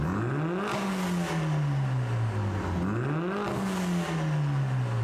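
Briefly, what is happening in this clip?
Mercedes-AMG CLA45S's turbocharged 2.0-litre four-cylinder, fitted with catless downpipes and a valved catback exhaust, free-revving while stationary.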